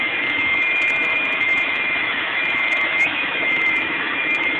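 Corded electric leaf blower running steadily at full power: a loud rush of air with a steady high whine from its fan. A short sharp sound cuts through near the end.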